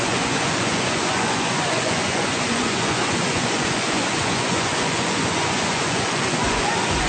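Steady rushing hiss of water pouring from a mushroom-shaped pool fountain into the pool, with faint distant voices under it.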